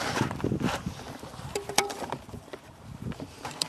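Soft steps and light scattered clicks on a clay court over a quiet outdoor background. A brief low tone comes near the middle and a short high chirp near the end.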